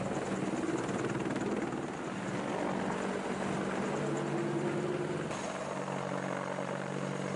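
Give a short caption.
AH-64 Apache attack helicopters' twin turboshaft engines and rotors running steadily, with a high turbine whine over the rotor noise.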